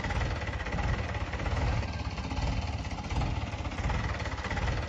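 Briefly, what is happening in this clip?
Diesel engine of a Mahindra tractor idling with a steady low throb while its tipper trailer stands raised after dumping its load.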